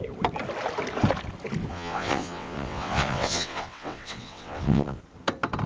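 Water splashing beside a small boat's hull as a hooked red drum is brought alongside, with wind buffeting the microphone and scattered knocks and clatter of handling.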